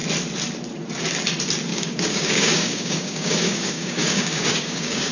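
Clear plastic film crinkling and rustling as it is pulled off a feeder fishing rod, uneven, loudest about two and a half seconds in.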